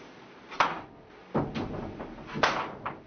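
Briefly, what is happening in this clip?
Long wooden boards being set down and stacked on a wooden workbench: a series of about eight sharp wooden knocks and clatters, several of them loud, as board lands on bench and on board.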